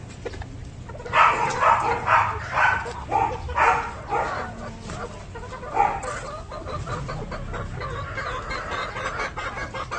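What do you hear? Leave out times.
Gamefowl roosters clucking and calling in their pens.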